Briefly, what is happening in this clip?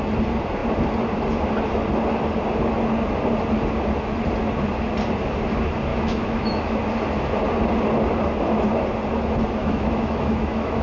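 Steady running noise of the Twilight Express sleeper train at speed, heard from inside a passenger coach: a continuous wheel-on-rail rumble with an even low hum. It starts abruptly just after the opening.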